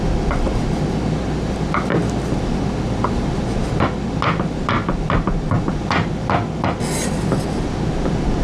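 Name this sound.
knife chopping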